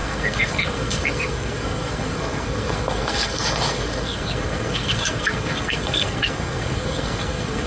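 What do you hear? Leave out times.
Young chickens cheeping in short, high chirps, scattered and faint.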